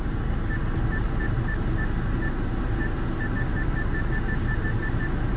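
Short high touch-feedback beeps from the Skoda Octavia's infotainment touchscreen as its scroll-down arrow is tapped, a few spaced out at first, then a quick run of about five a second, over a steady low cabin hum.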